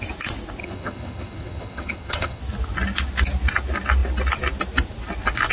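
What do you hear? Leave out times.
Guinea pigs eating hard feed pellets and grain from a ceramic dish: faint, irregular crisp crunching clicks.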